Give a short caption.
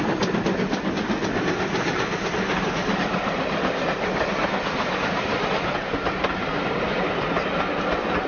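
GWR Manor-class 4-6-0 steam locomotive 7828 hauling a passenger train.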